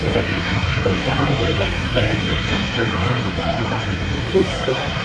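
English Electric Lightning's twin Rolls-Royce Avon turbojets running as the jet taxis: a steady high whine over a low rumble, with people talking over it.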